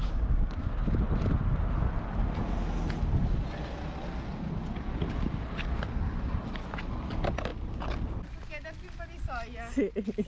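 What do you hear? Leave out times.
Crinkling and crackling of a thin plastic food packet handled while walking, many short crackles over a steady low rumble.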